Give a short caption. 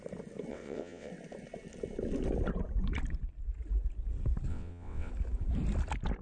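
Water noise picked up by a camera at a diver's surface.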